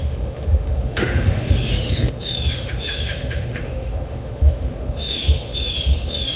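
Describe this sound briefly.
A songbird calling in the woods.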